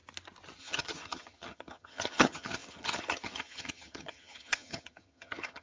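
Cardboard shipping box and its packaging being handled and pulled open: irregular crinkling and rustling with many sharp crackles, loudest about two seconds in.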